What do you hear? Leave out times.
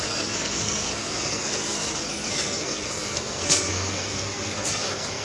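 A steady engine hum of an idling truck.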